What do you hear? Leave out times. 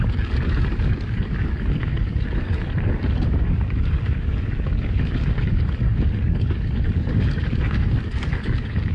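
Wind buffeting the microphone on a moving mountain bike, over a continuous rumble of tyres rolling on loose rock and gravel, with frequent small knocks and rattles from the bike jolting over stones.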